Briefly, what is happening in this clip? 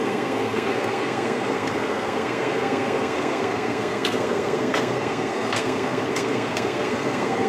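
Metal ladle or strainer clattering and tapping against a large wok as fried chilies are scooped out of hot oil.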